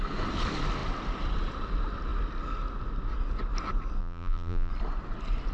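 Whitewater of a broken wave rushing and hissing around a paddleboard riding it, heard close up from a board-mounted camera, with wind buffeting the microphone.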